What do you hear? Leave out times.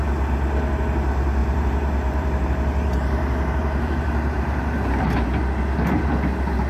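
Tata Hitachi 200 excavator's diesel engine running steadily under load as the machine crawls backward off a trailer on its steel tracks. Sharp clanks come now and then.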